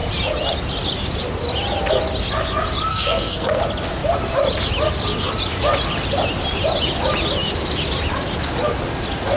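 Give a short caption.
Rural yard ambience: domestic fowl calling off and on, with many small birds chirping, high and quick.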